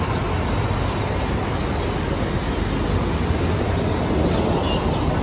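Steady road traffic noise from cars and buses on the street below, heard from high above.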